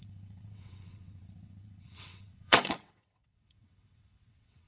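Smith & Wesson Model 625 .45 ACP revolver fired double action: one sharp shot about two and a half seconds in, with a second shot landing right at the end. A steady low hum runs under the opening and falls away after the first shot.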